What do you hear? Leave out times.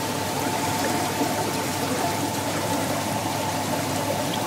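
Water pouring and trickling steadily into a pond, with a faint steady tone under the hiss.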